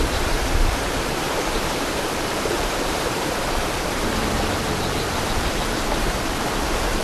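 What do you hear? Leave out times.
Steady rushing of a muddy, fast-flowing river, the Rio Grande.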